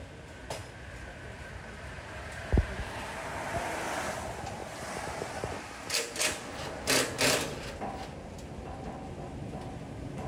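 A heavy thump about two and a half seconds in, then four short, harsh scraping or knocking noises in two quick pairs, over a steady rushing background noise.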